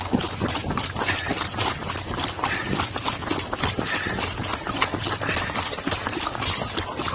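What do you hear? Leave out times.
Pack burro walking on pavement, its hooves clip-clopping steadily with a continual patter of clicks, heard close up from the pack saddle it carries.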